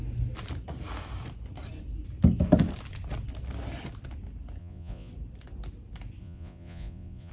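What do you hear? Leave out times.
Manga volumes being handled and shifted on a shelf: scattered light knocks of books against the shelf and each other.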